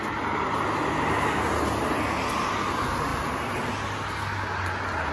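Road traffic: cars driving past on a main road, a steady rush of tyre noise that swells over the first second or so and then holds.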